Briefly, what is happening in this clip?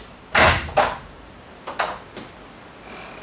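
Scattered knocks and clatters of things being handled in a small room.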